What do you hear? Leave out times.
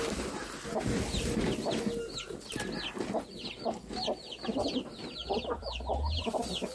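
Chickens clucking.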